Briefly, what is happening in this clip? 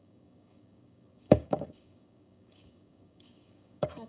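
Sharp knocks and clacks of small hard objects being handled.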